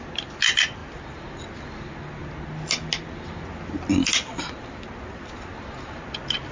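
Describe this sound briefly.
Pressure flaking a flint point with a hand-held pressure flaker: irregular sharp clicks and snaps as small flakes pop off the stone's edge, a few louder snaps among many light ticks.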